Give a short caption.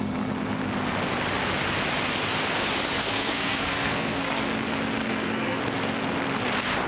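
TBS Discovery quadcopter's brushless motors and propellers buzzing, heard from a camera mounted on the craft. The pitch of the buzz shifts up and down with throttle.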